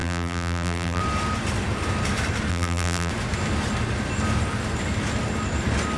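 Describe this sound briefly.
CSX freight train's covered hopper cars rolling past at speed: a steady rumble and rattle of steel wheels on rail.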